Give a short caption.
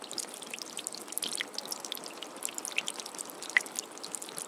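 Light rain falling into a puddle on a gravel path: a faint, steady patter of many small drops.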